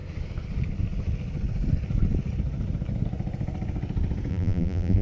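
Motorcycle engine running at low speed while riding along a dirt street, a steady low rumble.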